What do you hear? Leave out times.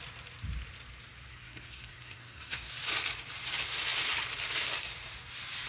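Hands rubbing white tissue paper down onto an inked gel printing plate.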